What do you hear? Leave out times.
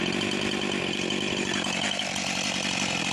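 Husqvarna 346XP two-stroke chainsaw cutting into a seasoned birch log, running steadily under load.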